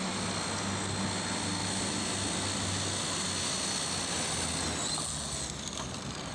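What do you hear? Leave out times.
Walkera 4F180 micro RC helicopter's electric motor whining and rotor blades buzzing as it flies in, growing louder as it nears.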